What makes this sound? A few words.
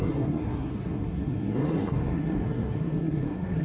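fire engine siren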